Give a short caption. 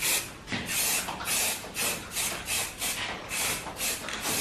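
Sheet-metal parts of a vegetable slicer being sanded by hand with quick back-and-forth scraping strokes.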